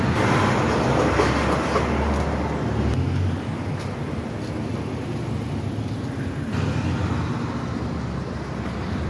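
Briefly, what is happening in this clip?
Busy street traffic.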